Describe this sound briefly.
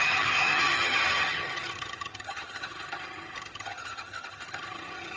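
Small ATV engine revved up and down a couple of times.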